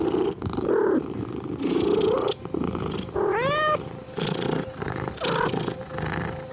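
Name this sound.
cat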